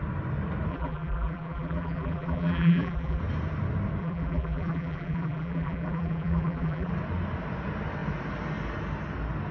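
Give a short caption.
Steady hum of street traffic below, with cars driving past.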